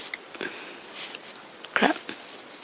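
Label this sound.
breath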